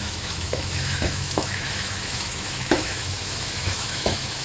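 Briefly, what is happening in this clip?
Ground meat and tomato purée sizzling steadily in a frying pan while a wooden spoon stirs them.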